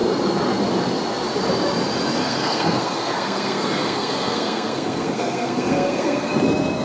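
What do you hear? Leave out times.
Hong Kong double-decker tram running on street track.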